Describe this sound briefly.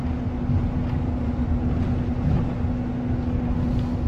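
Optare Versa single-deck bus under way, heard from inside the passenger saloon: a steady engine and drivetrain hum with road noise, and a few short knocks and rattles.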